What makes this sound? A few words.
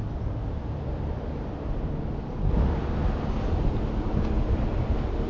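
wind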